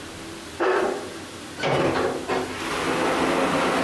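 KONE elevator car arriving at a floor: a clunk about a second in, then a second clunk with a falling low tone as the sliding car doors begin to open, followed by a steady rushing noise while the doors open.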